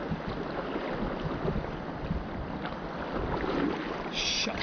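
Fast river water rushing and splashing through rapids over boulders around an inflatable kayak, with wind on the microphone. A brief high-pitched burst cuts through about four and a half seconds in.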